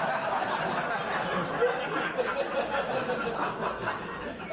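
Audience laughing in a comedy club in response to a joke, a steady crowd of laughter that cuts off suddenly at the end.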